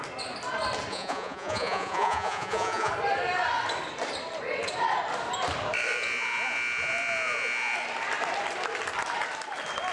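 Gymnasium crowd noise with many voices calling out, and a basketball bouncing on the court. About five and a half seconds in, the scoreboard buzzer sounds as one steady tone for about two seconds.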